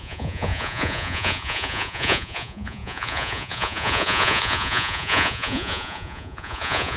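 Candy wrapper crinkling and tearing as a candy is unwrapped by hand: a run of irregular crackles, the sharpest about four seconds in.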